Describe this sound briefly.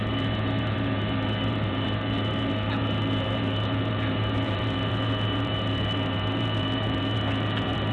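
Cabin noise inside a CRJ-200 regional jet in climb after takeoff: its rear-mounted General Electric CF34 turbofans and the airflow make a steady drone, with a low hum and a high, steady whine.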